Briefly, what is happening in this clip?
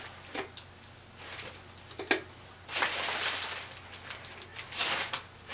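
Packaging rustling and crinkling in irregular bursts, with a few sharp clicks and knocks as items are handled.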